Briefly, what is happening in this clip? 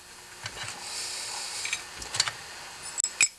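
A few light metal clicks and knocks of small-engine parts being handled: a Tecumseh engine's steel flywheel, just seated on its crankshaft, and its starter cup.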